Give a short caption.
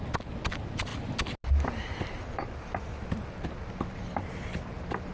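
Stone pestle pounding salt, red chillies, garlic and black peppercorns in a stone mortar.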